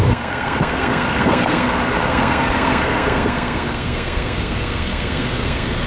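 Steady background hiss with a faint hum running under it, and no clear distinct event.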